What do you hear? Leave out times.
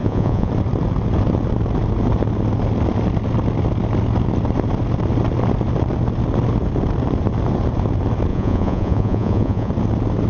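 2013 Harley-Davidson Dyna Fat Bob's V-twin engine running steadily at cruising speed, heard from the rider's seat as a constant low drone mixed with wind and road noise.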